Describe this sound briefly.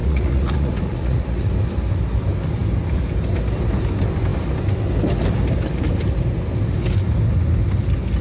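Steady low rumble of a moving car heard from inside the cabin: engine and road noise while driving, with a few faint clicks and knocks along the way.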